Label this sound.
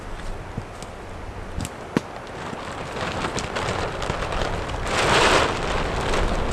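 tarp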